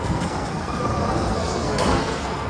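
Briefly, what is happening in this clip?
Electric go-kart driven hard on a smooth indoor track: a motor whine that rises and falls with the throttle over tyre and wind noise.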